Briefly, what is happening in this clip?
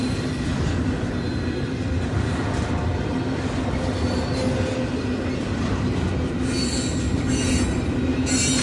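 Union Pacific double-stack intermodal freight train rolling past, its cars making a steady rumble. Several bursts of high-pitched wheel squeal rise over the rumble.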